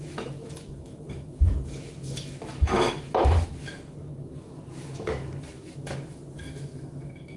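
Light kitchen clatter from a plastic blender cup being handled and set down on a wooden chopping board as herbs and garlic are dropped into it. There are a few scattered knocks, and the loudest comes about three seconds in.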